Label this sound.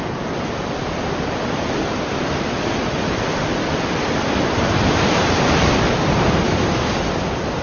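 ocean waves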